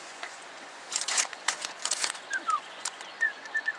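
Crinkling, crackling rustle in several short bursts about half a second in, then a few faint, short, high chirps of small birds near the end.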